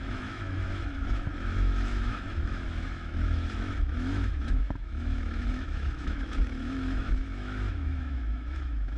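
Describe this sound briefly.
Dirt bike engine running as the bike picks its way along a rough, rocky trail.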